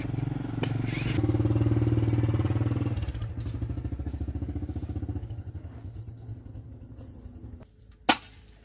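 Small motorcycle engine running as it rides off, loudest about two seconds in and fading away. Near the end, one sharp thud of a hoe striking hard ground.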